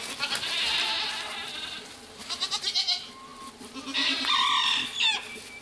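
Goats bleating: several drawn-out, wavering calls one after another.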